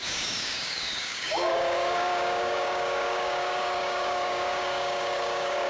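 Steam locomotive C58 363 blowing its whistle: a burst of steam hiss about half a second in, then one long steady blast from about one and a half seconds in that stops abruptly near the end. It is the whistle given for departure.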